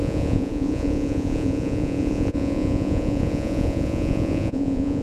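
TVS Apache RR 310's single-cylinder engine under way at highway speed, its note climbing slowly. About five seconds in the pitch drops suddenly as it shifts up, then climbs again. Heavy wind rush on the microphone throughout.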